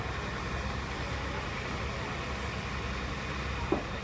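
A fire engine's diesel engine running steadily at idle, with one short knock near the end.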